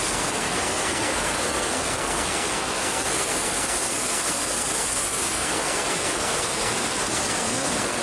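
Steady rushing of a nearby river.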